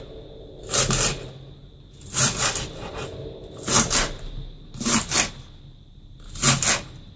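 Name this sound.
knife chopping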